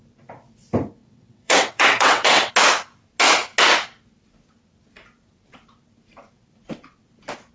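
A quick, uneven run of about seven sharp, loud smacks over two seconds, after a single one about a second in, followed by fainter scattered taps roughly every half second.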